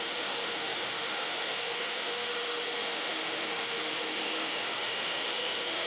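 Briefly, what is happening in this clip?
Electric chainsaw mortiser cutting a mortise into a large cedar timber. After a few clicks.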